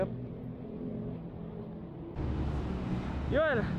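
A low steady rumble that becomes louder about two and a half seconds in, with a man's voice saying "yo" near the end.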